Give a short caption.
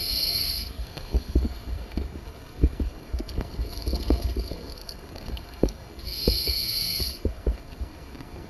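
Scuba diver breathing through a regulator underwater.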